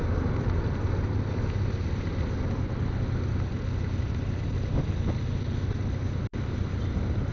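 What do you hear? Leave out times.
Motorcycle engine running under way in rain.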